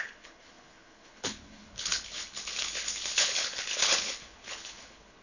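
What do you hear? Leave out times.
A trading-card pack wrapper being torn open and crinkled.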